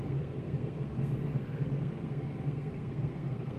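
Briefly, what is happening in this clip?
Steady room ventilation hum: a low, even mechanical drone with hiss above it, unchanging throughout.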